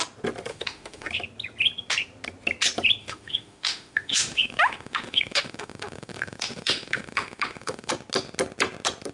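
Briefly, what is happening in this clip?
Budgerigar chirping and warbling in short wavering phrases, among many sharp clicks and taps.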